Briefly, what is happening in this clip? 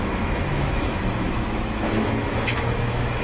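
In-cabin sound of a BMW E30 race car at speed: the engine runs loud under load, its pitch slowly rising and dipping, over heavy road and wind rumble.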